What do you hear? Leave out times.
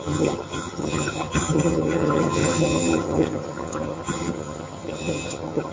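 A scuba diver breathing through a regulator underwater: several long gushes of exhaled bubbles, with short high hisses from the regulator on the in-breaths between them.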